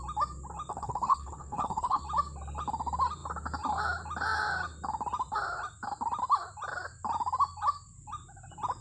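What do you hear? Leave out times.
White-breasted waterhen (ruak-ruak) calling.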